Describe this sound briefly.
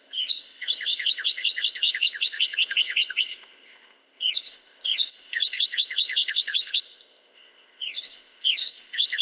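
Northern cardinal singing: six phrases with short pauses between, each opening with a few quick slurred notes and running into a fast trill of rapidly repeated notes.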